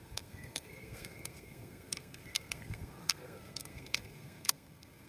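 Jennings J-22 .22 semi-automatic pistol being handled, a series of about a dozen sharp metallic clicks and clacks, irregularly spaced. The loudest pair comes about five seconds in.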